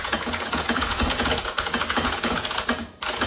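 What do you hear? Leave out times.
IBM Model F AT keyboard's buckling-spring switches under fast, continuous typing, a dense run of sharp key clicks.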